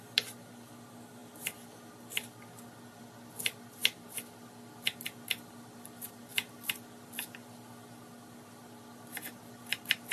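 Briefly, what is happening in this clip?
Kitchen knife chopping small onions on a wooden cutting board: irregular sharp knocks of the blade on the board.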